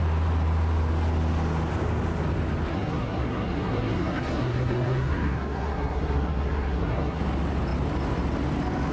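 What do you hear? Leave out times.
Procession of diesel farm tractors driving past one after another, their engines running steadily and loudly, with short horn toots now and then.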